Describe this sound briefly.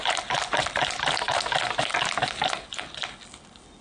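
Mixing cake batter in a glass bowl.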